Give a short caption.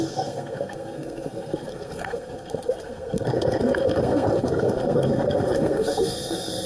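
Muffled underwater water noise picked up by a camera on a coral reef dive.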